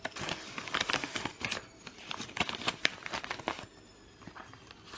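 Rustling and crinkling with quick small clicks as items are handled and pushed into a purse, dying down after about four seconds.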